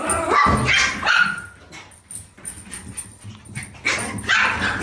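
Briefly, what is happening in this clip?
Small pet dogs barking and yipping in three spells of quick, sharp barks, with short quiet gaps between them.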